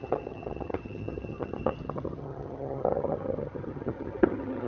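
A rally car's engine heard at a distance, with sharp cracks and pops and a thin steady whine that fades out about two seconds in. A steady engine note builds from about halfway, and the loudest crack comes near the end.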